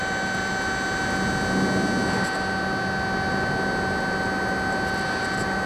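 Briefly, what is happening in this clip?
Electric motor and propeller of a Drifter ultralight RC model plane running steadily in cruise flight, heard from the plane's own camera as a steady whine over wind rush.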